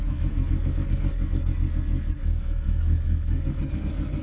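Mazda BP 1.8-litre four-cylinder engine in a Miata running steadily at low speed.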